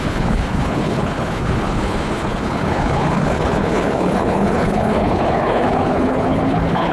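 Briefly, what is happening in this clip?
Steady city street traffic noise.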